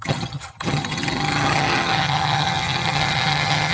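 Stihl MS211 two-stroke chainsaw engine firing up on a pull of the starter rope. It catches with a brief sputter, then runs, revving up to a steady high speed and holding there before the revs begin to drop near the end.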